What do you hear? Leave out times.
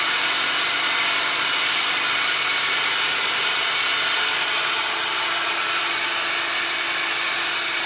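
Milling machine spindle turning a cutter that machines the aluminium pump bore of a 6L80/6L90 transmission case.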